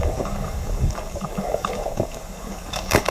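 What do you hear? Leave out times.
Low rumbling handling noise on a rifle-mounted camera as an airsoft player moves with his rifle raised.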